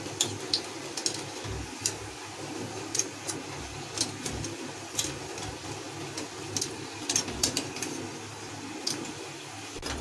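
Hot oil sizzling steadily as a flour-dough katori deep-fries in a kadai, with scattered sharp crackles and pops.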